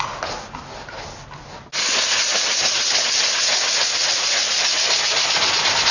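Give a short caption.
Hand-sanding the primed surface of a stretched canvas.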